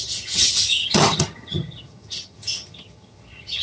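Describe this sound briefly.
Agitated budgerigar giving harsh, raspy squawks in two spells.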